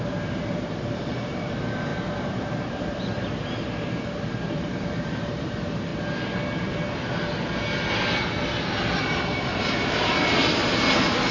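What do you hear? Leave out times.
Airbus A320-family airliner's jet engines during a go-around, passing low overhead.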